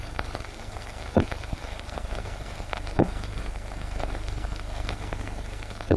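Steady hiss and crackle of an old film soundtrack, with three sharp clicks at uneven gaps: about a second in, near the middle and near the end.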